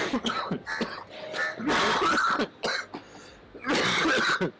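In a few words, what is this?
cough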